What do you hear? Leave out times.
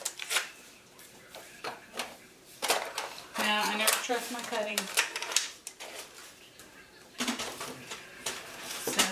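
Craft tools and paper being handled on a tabletop: scattered knocks and clatter of hard objects set down, with rustling in between.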